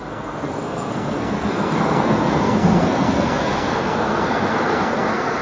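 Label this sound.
freight train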